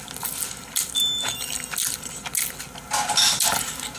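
A person chewing a mouthful of kimchi fried rice close to the microphone: soft irregular smacks and crunches, with a few light clicks of a spoon against a bowl.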